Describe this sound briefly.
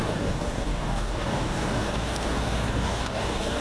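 Steady drone of a semi-truck's diesel engine and tyre noise on a wet road, heard from inside the cab while cruising at highway speed.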